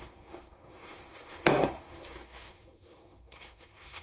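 A shipping box being unpacked by hand: rustling and light clicks of handling, with one sharp knock about one and a half seconds in.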